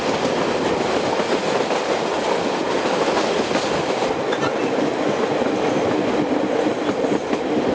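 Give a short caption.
Passenger train running along the track, heard from inside a carriage: steady running noise of wheels on the rails.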